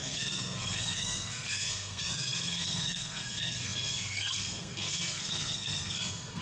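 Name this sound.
animal calls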